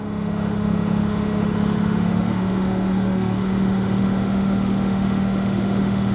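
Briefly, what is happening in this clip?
Vehicle engine running at a steady cruising speed, a constant hum throughout.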